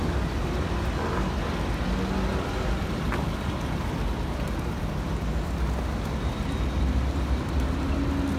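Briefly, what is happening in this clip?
Steady city road traffic noise, low and continuous.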